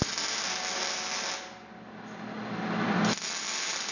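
Wire-feed welder arc crackling and hissing during tack welds on steel: one stretch of about a second and a half, a short gap, then a second stretch that swells back in and runs until near the end.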